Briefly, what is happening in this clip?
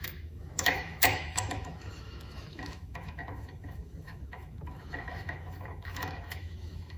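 Hand work on a 6.0 Powerstroke oil rail held in a vise.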